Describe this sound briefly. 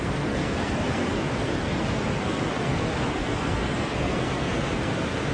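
Fast river water rushing over rocks and through a riffle: a steady, unbroken whitewater rush.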